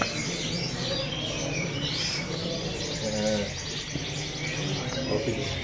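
Several domestic canaries singing at once: fast trills and high chirps overlapping.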